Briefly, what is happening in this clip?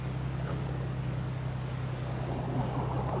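Steady low drone of a large ship's engine under a continuous wash of sea water.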